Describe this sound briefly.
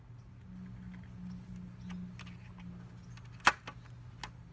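Light clicks and taps of an Asahi windshield's mounting bracket and its hardware being handled.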